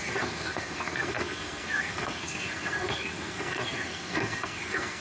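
A few faint, irregularly spaced clicks and knocks from a socket wrench working the generator's oil drain nut loose, with small birds chirping in the background.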